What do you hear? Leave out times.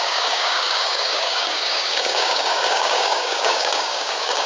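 Model train coaches rolling along sectional track on a wooden floor: a steady rolling rattle of small wheels on rails, with faint clicks over the rail joints.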